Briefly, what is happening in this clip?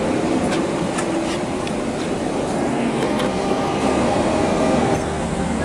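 Airliner cabin during boarding: indistinct chatter of passengers and crew over a steady background hum.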